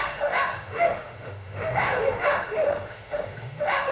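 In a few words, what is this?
dog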